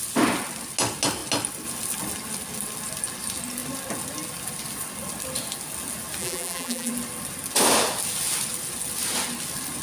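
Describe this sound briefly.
Egg with onion, tomato and bell pepper sizzling steadily in a nonstick frying pan over a gas burner, while a spatula stirs and knocks against the pan.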